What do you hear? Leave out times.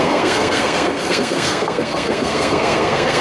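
Freight train container flatcars rolling past close by: a steady rumble of steel wheels on rail with a continual clickety-clack over the rail joints.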